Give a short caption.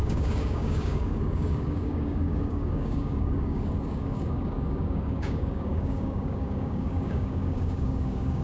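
Route bus heard from inside the cabin while driving, its engine running steadily with road noise and occasional knocks and rattles.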